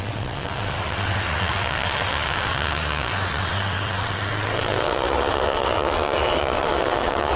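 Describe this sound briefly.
Boeing 737-800 BBJ2's CFM56-7B turbofan engines running at taxi power.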